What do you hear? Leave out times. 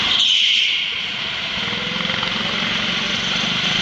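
Go-kart engine running under throttle as heard on board, with other karts around.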